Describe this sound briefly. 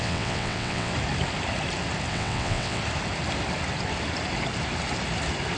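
Steady rush of water at the quarry's edge, an even hiss with no distinct events.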